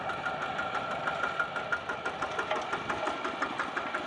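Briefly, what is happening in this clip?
Single-cylinder diesel engines of two-wheel walking tractors running under load as they pull rice-laden trailers, with a steady whine.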